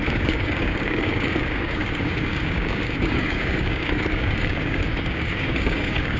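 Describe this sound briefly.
Mountain bike tyres rolling over a wet, muddy gravel track with slush, a steady gritty rush with fine crackling from the stones.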